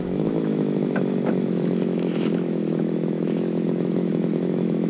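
Small two-stroke engine of a gas-powered ice auger, running steadily at one pitch.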